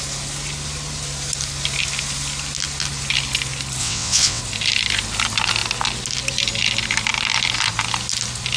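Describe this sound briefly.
Hands working in an opened freshwater mussel and handling pearls.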